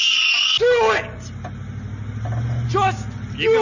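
A brief loud, high hissing burst, then a vehicle engine running steadily, growing louder about halfway through. Short high-pitched voice sounds ring out over it.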